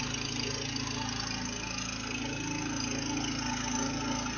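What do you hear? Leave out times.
Robin Subaru engine running steadily under load, driving the water pump that feeds a fire hose, with a steady hiss from the high-pressure water jet.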